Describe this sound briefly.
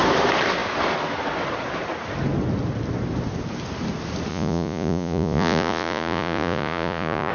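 Close thunder during a heavy downpour. Steady rain hiss, with four sudden thunder cracks, each rolling off into a fading rumble.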